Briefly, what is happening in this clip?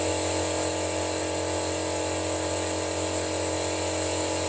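A steady, unchanging machine hum with several even tones, from the engine-flush equipment at work. It is broken by five brief dead-silent gaps.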